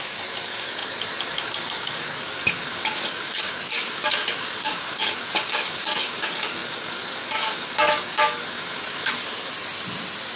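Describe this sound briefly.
A steady hiss from the gas stove with a pot on the boil.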